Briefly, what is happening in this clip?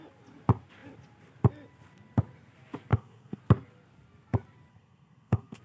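Basketball bouncing on bare ground.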